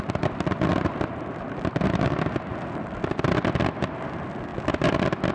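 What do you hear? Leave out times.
Daytime aerial fireworks.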